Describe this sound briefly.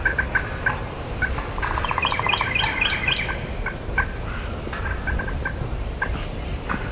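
Bird calls in woodland.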